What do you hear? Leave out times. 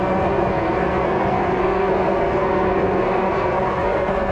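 Subway train running steadily through a tunnel, heard from inside the carriage: a continuous rumble of wheels and motors with a steady hum over it.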